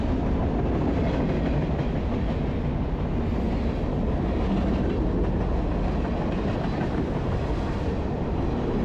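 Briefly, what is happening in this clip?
Freight train cars (boxcars, covered hoppers and tank cars) rolling past close by on the rails: a loud, steady sound of wheels on track.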